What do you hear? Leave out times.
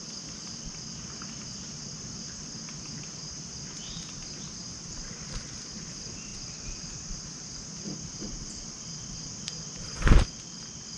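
Steady high-pitched chorus of insects.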